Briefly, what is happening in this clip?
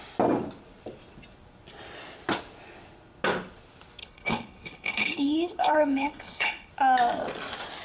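A metal spoon clinking and scraping against glass jars and bowls, and glass jars set down on a wooden table: scattered sharp clicks and knocks.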